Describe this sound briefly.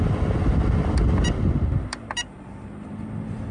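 Rechargeable camping fan running with a steady motor hum, while its control buttons are pressed with short beeps.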